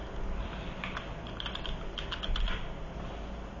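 Computer keyboard being typed on: a quick run of keystrokes starting about a second in and ending before three seconds, over a low steady background hum.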